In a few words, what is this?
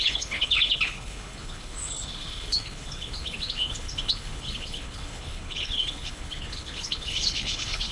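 birds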